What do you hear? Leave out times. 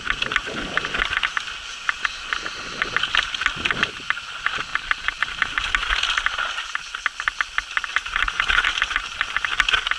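Downhill mountain bike clattering and rattling over a rocky dirt trail: a rapid, irregular run of knocks and clicks from the bike jolting over stones and roots.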